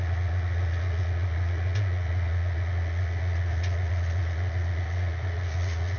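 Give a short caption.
Steady low mechanical drone of a kitchen fan running.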